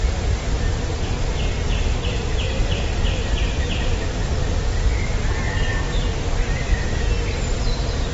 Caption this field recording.
Listening for 48 minutes in the forest exactly 10 miles due North of my house, for a friend's project, writing about what I heard as I sat there. The long rhythm of planes passing, the bustle of pheasants, the density of the air on a damp spring day with sunlight in the woods.